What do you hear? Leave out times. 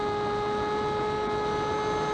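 Electric motor and propeller of an FPV flying wing whining steadily in flight, heard through the onboard camera.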